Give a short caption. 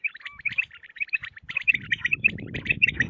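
Recorded female common quail calls, used as a lure for quail hunting.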